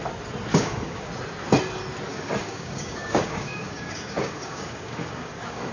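Godavari Express train running over rail joints: a sharp wheel clack roughly once a second over a steady rumble.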